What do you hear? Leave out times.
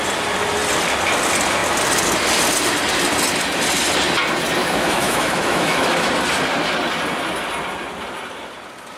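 Loaded freight cars of a CSX train rolling past close by: a steady, loud noise of steel wheels running over the rails.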